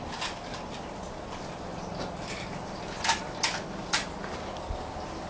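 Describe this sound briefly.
Small plastic wind-up toy being wound by hand: short, irregular bursts of ratchet clicking as the winder is turned in spurts.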